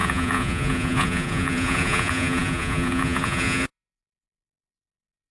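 Rigid inflatable boat running fast over choppy water: a steady engine drone under heavy wind buffeting on the microphone, with sharp slaps of the hull against the waves. The sound cuts off abruptly to silence about three and a half seconds in.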